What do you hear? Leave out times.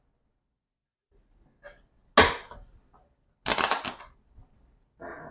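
A deck of playing cards being handled on a tabletop.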